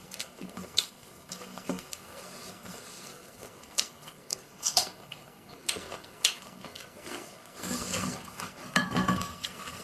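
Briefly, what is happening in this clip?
Clicks and clinks of fingers and food against steel and ceramic plates as rice is mixed by hand and mustard leaves are handled and torn. It is a scattered run of sharp ticks.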